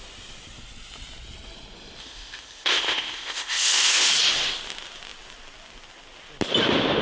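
Funke Titanium firework rocket: a sharp crack about two and a half seconds in, then the rushing whoosh of the rocket lifting off. A sharp bang of its burst comes near the end and trails off.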